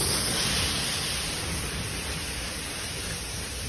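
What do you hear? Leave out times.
Pressure washer spraying, its jet hissing steadily on the car's bodywork as it rinses off the snow foam.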